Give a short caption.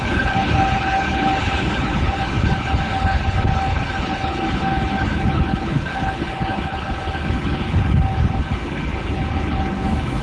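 Electric double-deck test train pulling out and rolling away: a low rumble of wheels on rail with scattered clunks over the track, under a steady high whine.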